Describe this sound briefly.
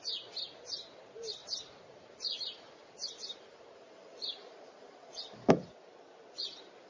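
Birdsong ambience: many short, high chirps from small birds repeating throughout over a steady low background.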